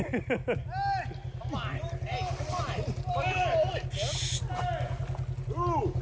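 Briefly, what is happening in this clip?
Several men shouting, hooting and laughing over a vehicle engine idling steadily underneath.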